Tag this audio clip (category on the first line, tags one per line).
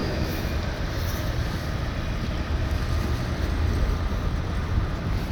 Soundscapes > Urban
recording
Tampere